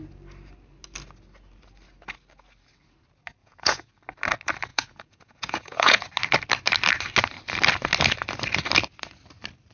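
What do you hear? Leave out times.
Foil, plastic and paper crinkling and tearing in separate bursts with silent pauses, as a Kinder Joy egg's peeled seal, plastic toy capsule and folded paper leaflet are handled.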